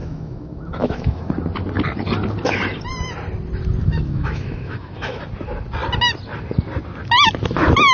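Huskies whining in four short, high-pitched, wavering cries, the loudest two about seven and eight seconds in.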